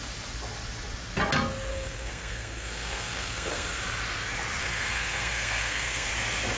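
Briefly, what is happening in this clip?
Ground-beef patty sizzling on a Yoder Flattop steel griddle while it is smashed flat under wax paper with a metal burger press.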